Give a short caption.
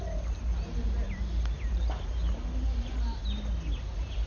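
Small birds chirping with many short calls over a steady low rumble of outdoor background noise.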